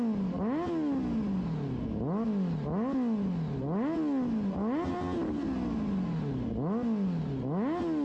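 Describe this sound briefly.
Kawasaki Ninja 1000SX's inline-four engine revved again and again in neutral through a full aftermarket exhaust with dual Black Knight mufflers.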